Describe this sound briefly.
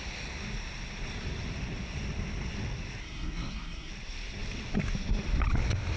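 Sea water splashing and rushing around a surfboard.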